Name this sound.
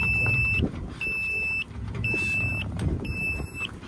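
engine alarm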